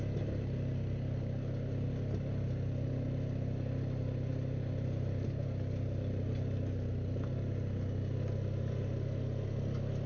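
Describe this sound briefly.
ATV engine running steadily while riding along a rough trail.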